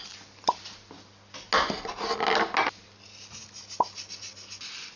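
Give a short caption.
Sharp clicks and knocks of kitchen utensils on crockery, with a metal potato masher working in a bowl.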